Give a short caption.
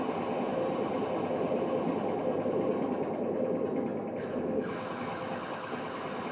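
Disarm violin, an instrument built from decommissioned firearm parts, bowed continuously. It gives a rough, grating tone over a steady held pitch.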